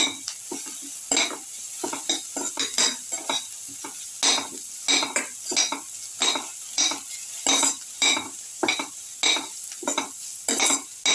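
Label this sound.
frying pan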